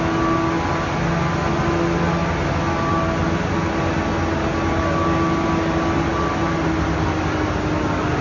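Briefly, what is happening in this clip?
Steady machine hum: a continuous low drone with a fainter higher whine above it, unchanging throughout.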